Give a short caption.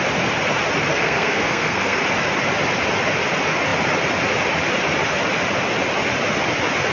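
Muddy floodwater of a wadi in spate rushing by, a steady unbroken roar of moving water.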